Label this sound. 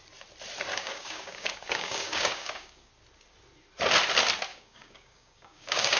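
paper bag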